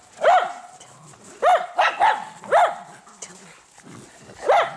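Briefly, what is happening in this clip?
Schnauzers barking during play: short, sharp barks coming in clusters of two or three, about fifteen in all.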